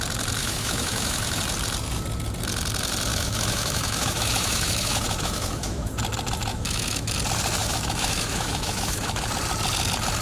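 Many press cameras' shutters firing in rapid bursts, a dense, continuous clatter of clicks over a steady low hum.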